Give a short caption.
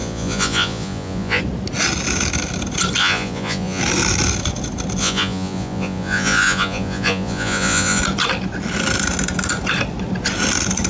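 Snap-off utility knife blade shaving curls off the face of an old bar of Svoboda soap, in runs of short scraping strokes with brief pauses between them.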